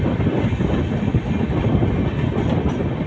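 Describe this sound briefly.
Express passenger trains running at speed, heard from an open coach door: a steady rumble of steel wheels on the rails with clickety-clack over the rail joints.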